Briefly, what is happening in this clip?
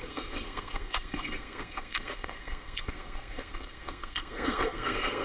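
Close-miked chewing and lip smacking of a man eating rice and pig leg, heard as irregular short clicks.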